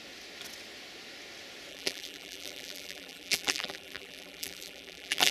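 Dry autumn leaves dropping onto the railway ballast and rails, making a few sharp crackles over a steady hiss. The crackles come once, then in a cluster, and loudest near the end as a flurry of leaves lands.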